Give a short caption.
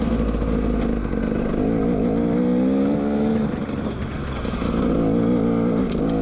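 2011 KTM 300 two-stroke enduro bike engine being ridden hard on a trail, loud throughout.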